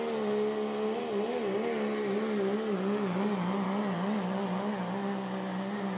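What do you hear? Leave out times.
Turbocharged diesel Ford Super Duty pickup pulling a sled at full throttle.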